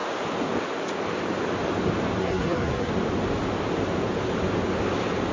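Ocean surf breaking along a sandy beach, a steady wash of noise, with wind rumbling on the microphone from about half a second in.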